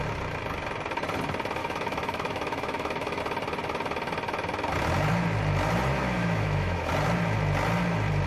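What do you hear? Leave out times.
Mahindra Commander jeep's DI diesel engine idling, heard up close in the open engine bay with the fan and belt turning.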